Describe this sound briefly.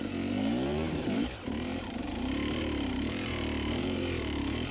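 Beta enduro motorcycle engine revving up and down repeatedly under load on a steep rocky climb.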